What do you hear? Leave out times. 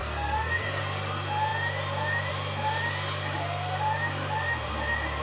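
Stepper motors of an XYZprinting da Vinci Pro 1.0 3D printer driving the print head while it prints.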